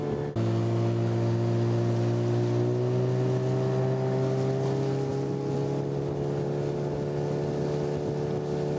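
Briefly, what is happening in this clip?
Small outboard motor on an inflatable boat running under way, a steady engine drone whose pitch shifts with the throttle.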